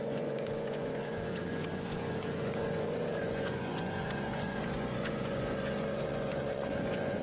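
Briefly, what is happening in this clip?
Small Suzuki 50cc engine running steadily at an even pitch while carrying a young rider.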